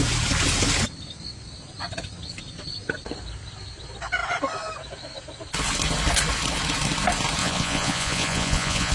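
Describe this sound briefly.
Chickens clucking now and then over a steady background hiss, with a few sharp taps and knocks from clay tiles being measured and set down.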